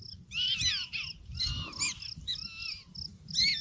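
Black-tailed prairie dogs calling: four bursts of squeaky chirps about a second apart, each note sweeping down in pitch.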